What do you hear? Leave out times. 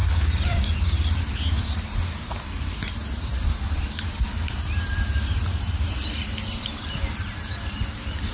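Armature of a Hitachi C7SS circular saw spun by hand in its freshly greased ball bearing.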